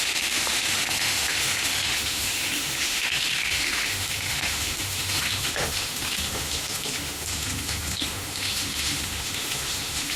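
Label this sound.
frying fish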